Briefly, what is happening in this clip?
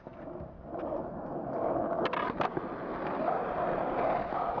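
Skateboard wheels rolling over a concrete skatepark as the skater pushes a long run-up with no ramp to gain speed.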